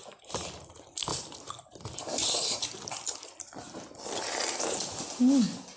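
Close-miked eating sounds of a person eating rice and curry by hand: wet chewing and lip smacks in quick irregular clicks. A brief hum is heard about five and a half seconds in.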